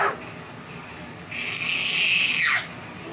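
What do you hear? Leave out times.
A baby's high-pitched squeals of delight, about ten of them with short pauses between, several sweeping sharply down in pitch.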